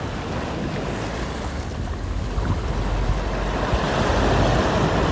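Sea waves breaking and washing up the beach, the surf swelling louder about two-thirds of the way through. A low wind rumble on the microphone runs underneath.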